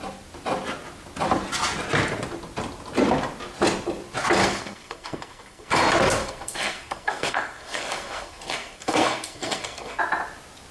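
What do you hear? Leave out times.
Irregular clunks, scrapes and rattles of a car's sheet-metal front clip and bumper being wrestled loose and pulled off the body.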